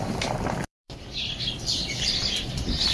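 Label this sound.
boiling water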